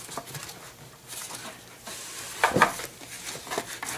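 Soft clicks and rustles of plastic cutting plates and card stock being handled and laid onto a die-cutting machine's platform, with one louder handling sound about three seconds in.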